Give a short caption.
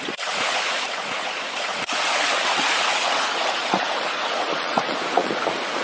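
Rushing mountain creek water.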